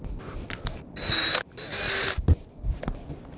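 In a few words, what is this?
cordless drill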